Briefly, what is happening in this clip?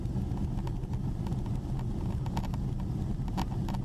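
Cabin noise of a Boeing 777-300ER in descent, heard from a window seat: a steady low rumble of airflow and its GE90 engines, with a few faint clicks scattered through it.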